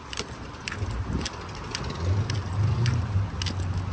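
Irregular light clicks and jingling as a chihuahua walks on a leash, with a low rumble underneath from about a second in.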